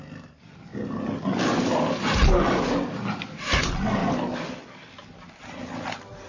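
A film monster's roar, loud and rough, with two heavy thuds about two and a half and four seconds in as the creature is stabbed.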